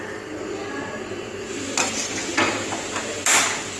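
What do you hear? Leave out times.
Steel bowl being handled on a gas stove's burner grate: about five sharp metallic clinks and knocks with brief ringing.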